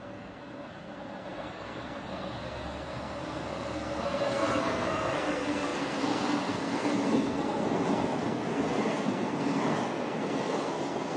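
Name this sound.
freight train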